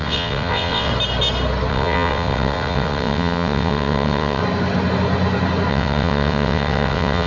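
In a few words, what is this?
truck engine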